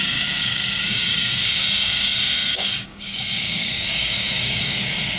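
HO scale Plymouth switcher's small electric motor and gear drive whining steadily as the battery-powered locomotive runs forward on the test track. About two and a half seconds in there is a sharp click and the whine stops briefly, then it starts again as the locomotive runs back in reverse.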